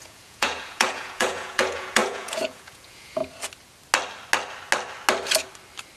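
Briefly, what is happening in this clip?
Wooden mallet driving a chisel again and again, chopping out a dovetail groove along a timber floor joist, with the wood cracking as chips come free.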